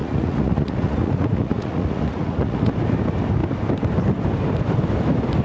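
Heavy wind buffeting on the microphone, a loud continuous low rumble that surges unevenly, over the sound of a passing train.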